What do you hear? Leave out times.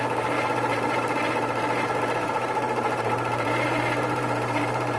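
8mm film projector running, a steady mechanical whir with the film drive turning over.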